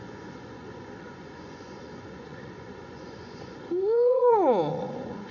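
A quiet, steady room hiss during a dramatic pause. Then, about three and a half seconds in, a woman gives a long, loud vocal 'oooh' through pursed lips that rises slightly and then slides down in pitch.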